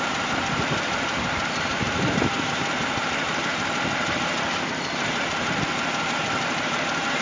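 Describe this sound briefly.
The tow truck's 7.4-litre V8 engine running steadily.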